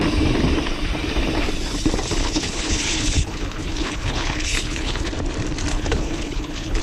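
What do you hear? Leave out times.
Intense Sniper cross-country mountain bike being ridden fast down rough singletrack, picked up by the camera on the bike: tyres rolling over stone and dirt with a steady rattle and clatter from the bike.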